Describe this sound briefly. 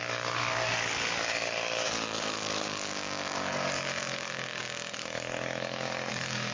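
Go-kart's Honda GX200 single-cylinder four-stroke engine, its pitch climbing and falling again and again as it is throttled up and let off.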